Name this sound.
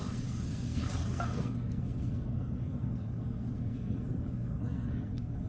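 tap water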